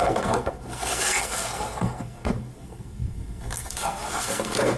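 Unpacking noise: a clear plastic blister tray crackling as a radio-control transmitter is lifted out of it, with a few sharp knocks and a loud clack near the end.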